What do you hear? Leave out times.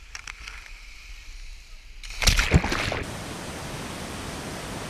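Water splashing and trickling.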